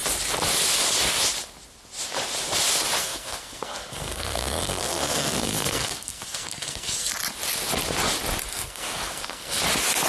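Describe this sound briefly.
Parka zipper being unzipped and zipped up again several times in rasping strokes, recorded close to the teeth, with rustling of the jacket fabric.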